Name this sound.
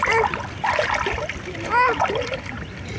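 water splashing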